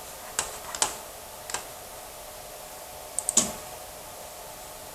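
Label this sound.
clicks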